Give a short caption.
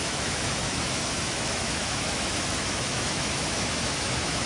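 Waterfall: a steady, loud rush of white water pouring over a rock ledge into the river below.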